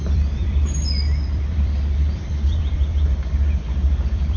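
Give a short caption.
Small birds chirping and whistling faintly in short calls over a steady low hum.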